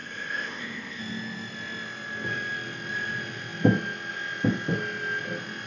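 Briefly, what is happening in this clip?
12-volt electric motor of a MORryde motorized cord storage reel running with a steady whine as it winds a 50-amp RV power cord onto the drum, with a few light knocks.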